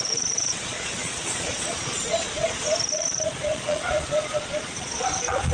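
A dove calling a run of short, low, rising hoots, about three a second, starting partway in, breaking off and resuming near the end. An insect buzzes high in short half-second bursts, three times, about two and a half seconds apart.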